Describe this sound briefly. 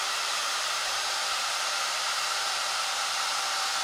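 Heavy electric drill-type drive motor running steadily under load as it screws a 1 m steel ground screw pile down into the soil, a continuous whirring whine.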